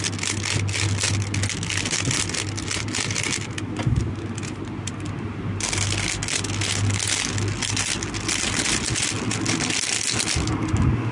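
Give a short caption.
Plastic 3x3 speed cube being turned fast, its layers clicking and clacking in quick runs of turns.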